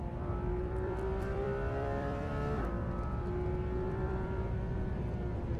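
Porsche 911 GT3 RS's naturally aspirated 4.0-litre flat-six at high revs under hard acceleration. The engine note climbs, drops sharply about three seconds in, and climbs again, with another drop near the end.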